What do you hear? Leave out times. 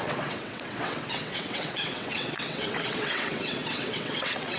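Irregular rustling and crackling of dry leaves and twigs as baby macaques scuffle and wrestle on the ground.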